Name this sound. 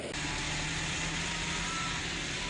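tractor engine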